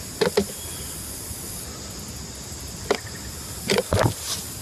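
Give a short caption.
A few light snaps and crunches of dry leaves and twigs in woodland.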